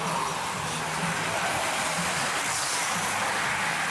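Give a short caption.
A pack of racing bicycles passes close by.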